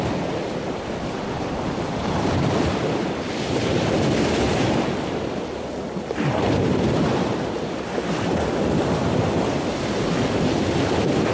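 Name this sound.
wind noise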